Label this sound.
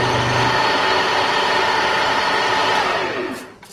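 milling machine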